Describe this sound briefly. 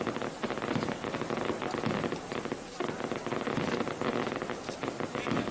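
Fireworks from a balloon's fireworks load going off in the air as a rapid, irregular crackle of many small pops.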